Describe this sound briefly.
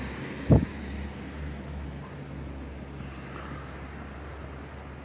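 A car driving past on the street.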